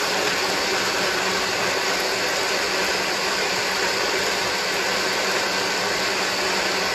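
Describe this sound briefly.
Countertop blender running, a loud steady whir as it blitzes a smoothie with ice cubes and cacao nibs for a final blend.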